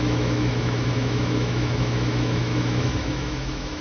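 Room tone with a steady low mechanical hum that fades away about three seconds in.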